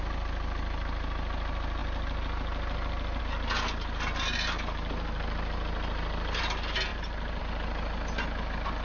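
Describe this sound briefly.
Kubota tractor's diesel engine idling steadily.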